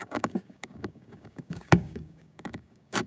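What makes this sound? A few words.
power driver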